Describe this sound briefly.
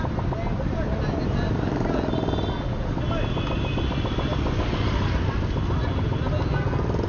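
Urban street ambience of motorbike and scooter traffic.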